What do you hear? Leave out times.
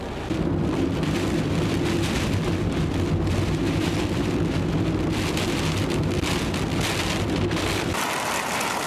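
Heavy hurricane rain falling as a steady hiss.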